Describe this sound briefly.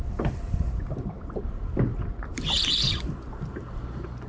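Steady low rumble of wind and water around a small fishing boat.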